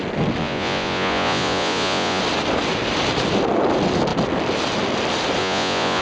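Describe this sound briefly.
Loud, steady rush of wind buffeting the camera microphone, from the air streaming past while riding fast downhill on snow.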